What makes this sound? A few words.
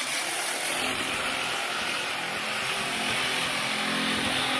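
grinder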